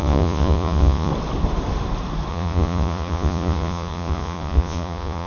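Small motorboat under way: the engine's steady low drone mixed with wind buffeting the microphone.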